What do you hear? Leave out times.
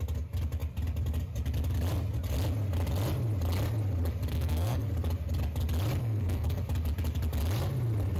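A 1970s Dodge Challenger Pro Stock drag car's V8 being revved again and again as the car creeps along.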